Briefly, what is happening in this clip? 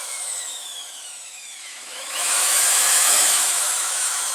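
Corded electric drill boring holes one after another through a wooden board.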